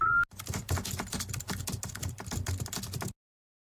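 A brief high beep, then an irregular run of sharp clicks or taps, several a second, which cuts off abruptly near the end.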